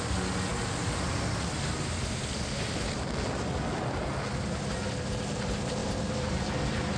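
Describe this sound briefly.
LS V8 engine of a jet boat running steadily at speed, with the rush of water and wind over the hull.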